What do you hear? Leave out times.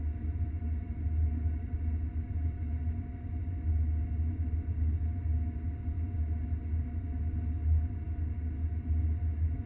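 John Deere S670 combine running under load while harvesting sunflowers, heard from inside the closed cab: a steady deep drone with a faint constant whine above it.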